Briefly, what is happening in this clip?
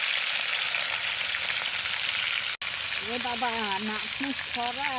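Pieces of katla fish head hitting hot oil in a metal karahi and sizzling loudly.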